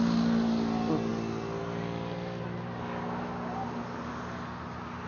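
A motor vehicle's engine running close by, a steady low hum that slowly fades over a few seconds.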